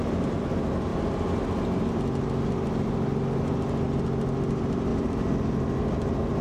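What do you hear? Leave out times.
Helicopter engine and rotor noise inside the cabin: a loud, steady drone with a few held tones, as the helicopter comes in to land.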